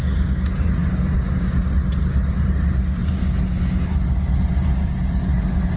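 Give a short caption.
Union Pacific diesel locomotive moving slowly through a rail yard: a steady low rumble.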